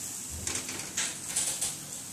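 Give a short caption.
A stuffed paratha sizzling on a flat griddle (tawa), with a metal spatula scraping and clinking against the pan several times as the bread is pressed down to crisp it.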